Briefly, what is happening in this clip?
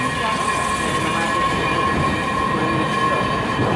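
Riding in a cable-hauled funicular car: a steady high whine with the running noise of wheels on rails and the cable over its track rollers.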